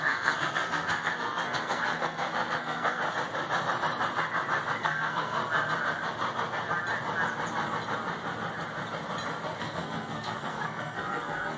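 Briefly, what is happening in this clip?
Narrow-gauge steam train's cars rolling along the track and moving away, with a steady rhythmic clatter that slowly fades.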